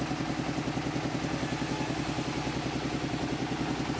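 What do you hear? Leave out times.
A sawmill's engine running steadily at one speed with a fast, even beat.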